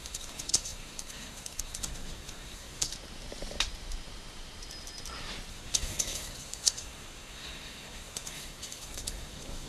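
Computer keyboard being typed on: irregular runs of key clicks, with a few louder single keystrokes.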